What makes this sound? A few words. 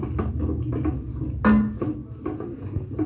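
spatula stirring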